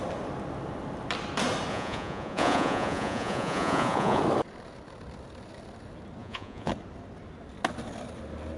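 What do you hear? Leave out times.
Skateboard sounds.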